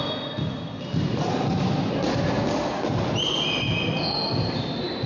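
A volleyball bounced repeatedly on a wooden gym floor, a thud about every half second or so, with a few short high squeaks partway through.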